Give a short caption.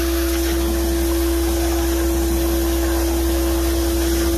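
Pressure washer spraying water through the grate into a concrete pump truck's hopper.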